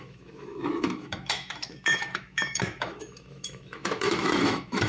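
Aluminium pressure cooker lid clinking and scraping against the rim of the pot as it is handled and fitted. The sharp metallic clinks and knocks come scattered, thickest about four seconds in.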